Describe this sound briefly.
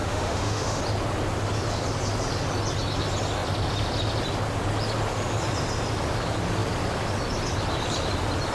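River water flowing with a steady rush, while small birds chirp at scattered moments.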